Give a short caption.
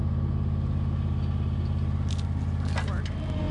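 Ventrac compact tractor engine running steadily.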